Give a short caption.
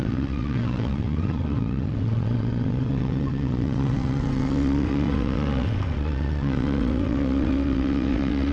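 CFMOTO 450MT motorcycle's parallel-twin engine running steadily under way on a trail ride.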